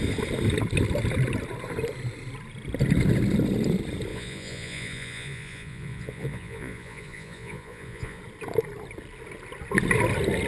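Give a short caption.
Scuba divers' exhaled regulator bubbles, heard underwater through the camera housing.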